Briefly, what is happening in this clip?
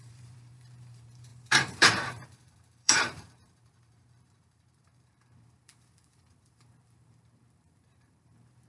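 A metal frying pan being handled on an electric coil stove.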